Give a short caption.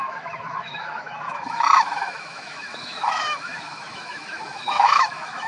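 A flock of sandhill cranes calling: a steady chorus of many birds.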